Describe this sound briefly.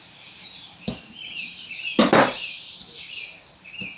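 Hands slapping, pressing and lifting an oiled strand of dough on a plastic oilcloth tablecloth.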